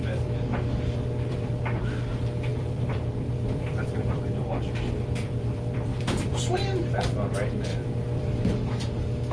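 Clothes dryer running with a steady hum. In the second half a plastic laundry basket knocks and clothes rustle, with one sharper knock near the end.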